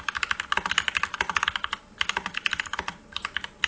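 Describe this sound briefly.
Typing on a Magicforce 68 mechanical keyboard, its keys clacking.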